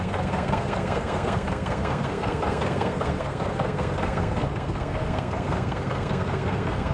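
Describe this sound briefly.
Antique farm tractor engines running steadily as the tractors drive past one after another, among them a John Deere 70's two-cylinder engine.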